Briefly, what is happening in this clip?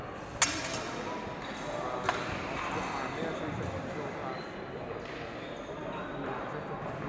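Sword-fencing bout in a large sports hall: scattered sharp clacks and knocks from the fighters, over a steady echoing murmur of onlookers' voices, with a few louder calls.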